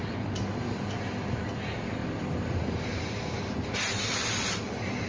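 R134a refrigerant gas hissing out of a loosened charging-hose fitting for just under a second, about four seconds in: the hose is being purged of air before the refrigeration system is charged.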